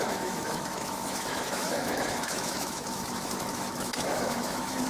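Wet snow falling steadily onto an umbrella held just over the camera, a dense, even patter that does not let up.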